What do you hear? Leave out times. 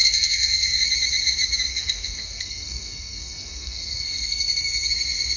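Higurashi (evening cicada, Tanna japonensis) singing a high, rapidly pulsing trill in repeated phrases that swell and fade.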